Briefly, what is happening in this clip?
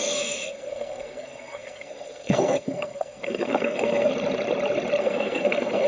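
Scuba regulator breathing heard underwater.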